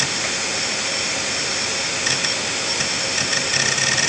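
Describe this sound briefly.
Opened Seagate Medalist 8630 (ST38630A) hard drive running with its lid off: the spinning platters give a steady whine while the head actuator arm seeks rapidly back and forth in a fast, continuous chatter of clicks, driven by several large files being written to it at once.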